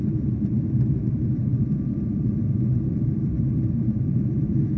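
Airliner cabin noise in flight: the steady low rumble of the jet engines and rushing air heard from a window seat, with a faint steady whine above it.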